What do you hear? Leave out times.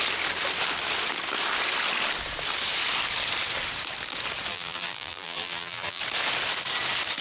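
Leafy greens being picked and handled by hand: leaves rustling and stalks crackling, with dry straw mulch crunching underfoot in a run of small irregular clicks.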